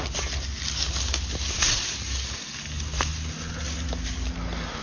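Weeds being yanked by hand out of a crushed red rock bed: leaves and stems rustling, roots tearing loose and gravel crunching and crackling, with a low rumble underneath.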